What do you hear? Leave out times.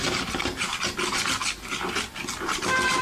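Slime mixture of glue, shaving foam and body cream being stirred in a plastic tub with a small utensil.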